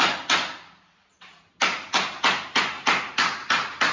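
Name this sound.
hammer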